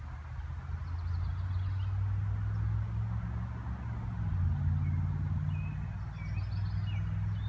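Low, steady drone of an unseen engine running, swelling about a second in, with a few faint bird chirps over it.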